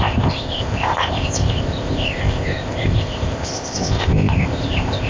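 Several birds chirping and singing in quick, repeated short notes, over an uneven low rumble from wind on the microphone.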